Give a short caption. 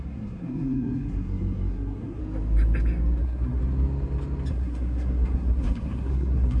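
Diesel bus engine, whose turbo is leaking, idling steadily.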